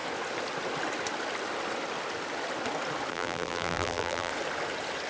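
Shallow stream running over rocks: a steady rush of flowing water.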